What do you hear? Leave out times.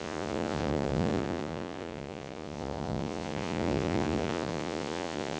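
Ocean surf.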